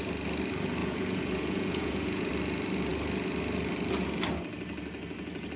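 Hardinge turret lathe running steadily with a low mechanical hum. A sharp click comes just after the start and another about two seconds in. At about four and a half seconds a click comes and the running drops to a quieter level.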